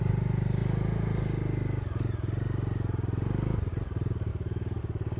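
Bajaj Dominar 250's single-cylinder engine running as the bike is ridden over a rough dirt track. The engine note eases a little about halfway through, and a few knocks come from the bumpy ground.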